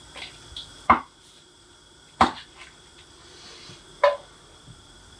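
Three sharp knocks of kitchen handling, spaced about a second or more apart, as a knob of butter is put into a frying pan on a gas hob.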